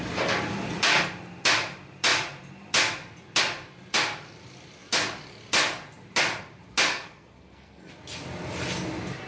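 Hammer blows on the sheet-steel drum of a homemade concrete mixer: about ten sharp strikes, a little under two a second, with one short break midway, stopping about seven seconds in.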